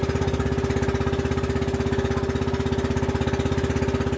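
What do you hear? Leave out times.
Outrigger boat's engine running steadily under way, loud with a rapid, even pulsing beat and a steady hum.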